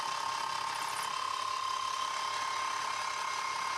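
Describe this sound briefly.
Small bench drilling machine running at high speed with a steady high whine while a fine drill bit bores holes in a brass model steam engine cylinder.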